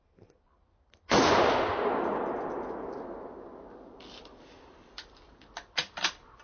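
A single shot from a CZ 527 Varmint bolt-action rifle in .223 Remington: a sharp crack about a second in, its echo fading away over about three seconds. Near the end come a few short metallic clicks as the bolt is worked.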